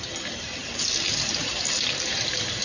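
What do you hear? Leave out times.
Banana-filled wonton-skin rolls sizzling in shallow oil in a frying pan over low heat.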